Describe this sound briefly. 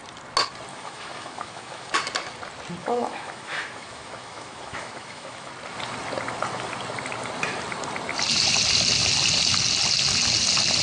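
Flour-coated chicken pieces deep-frying in hot oil: a steady sizzling hiss.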